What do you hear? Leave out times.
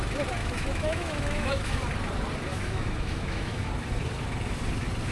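Busy market ambience.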